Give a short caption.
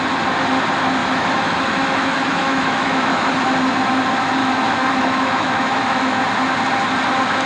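Forage harvester chopping maize and blowing the silage through its spout into a trailer, with the tractor running alongside. It makes a steady machinery drone with a constant whine.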